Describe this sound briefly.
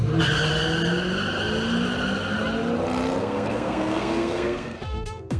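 A drag car launching down the strip: its engine climbs steadily in pitch as it accelerates.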